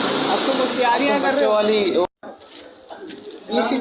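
Indistinct talking voices that cut off suddenly a little over halfway through. A faint hush follows, and voices start again near the end.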